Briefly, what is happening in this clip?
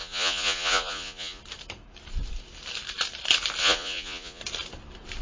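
Foil wrapper of a trading-card pack crinkling and tearing as it is opened by hand, in irregular bursts.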